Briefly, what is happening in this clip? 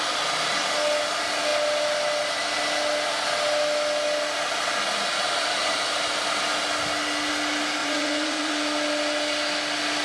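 CNC wood router's spindle running at high speed while its bit engraves a wooden board: a steady whirring hiss of the cutting, with a steady hum that fades in and out several times as the cutter moves.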